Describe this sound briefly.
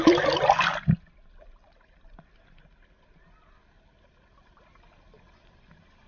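Shallow stream water splashing around a camera held at the surface, with two loud spells of rushing, gurgling water as the camera plunges under.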